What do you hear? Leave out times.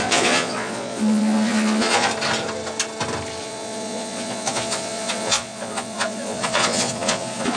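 Ron Arad's 'Sticks and Stones' chair-crushing machine running: a steady motor hum under irregular loud cracks and bangs as a chair is crushed and pushed out into its mesh chute. Crowd voices are faintly heard behind.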